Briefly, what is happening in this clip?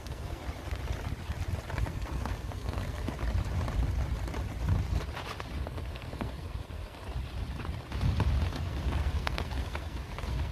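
Heavy rain falling steadily on hard surfaces, with a low rumble underneath.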